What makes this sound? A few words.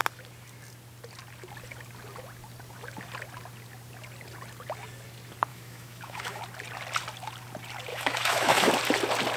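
fish splash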